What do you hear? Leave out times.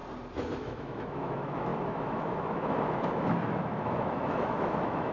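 Motorcycle engine running slowly at low revs, a steady low hum, as the bike rolls onto a ferry's car deck.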